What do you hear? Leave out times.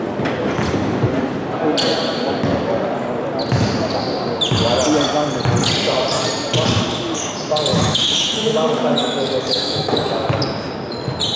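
Basketball game sounds in a gym: the ball bouncing on the hardwood floor, sneakers squeaking and players calling out, all echoing in the large hall.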